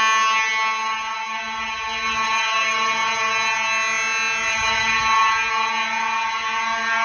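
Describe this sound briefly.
A set of fire alarm horns, including Simplex 2901-series horns, sounding together on continuous signal during a fire alarm system test. It is a steady, buzzing blare made of many tones at once, with no pauses.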